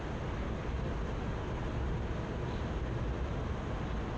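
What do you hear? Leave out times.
Steady low rumble of vehicle noise.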